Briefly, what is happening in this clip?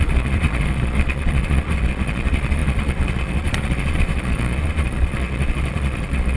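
Honda Ruckus 49cc four-stroke scooter running on the move, its engine mixed with a steady rush of wind and road noise.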